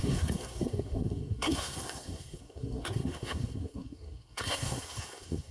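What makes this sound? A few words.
digging tool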